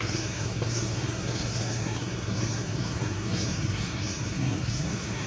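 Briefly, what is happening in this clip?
Outdoor ambience.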